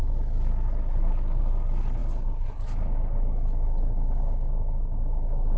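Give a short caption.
Car engine running steadily at low revs, heard from inside the cabin while the car is reversed and crept slowly into a parking space.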